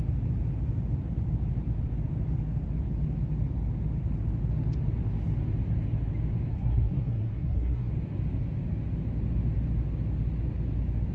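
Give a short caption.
Low, steady engine rumble with a deep constant hum from a large cargo ship being towed by a tug.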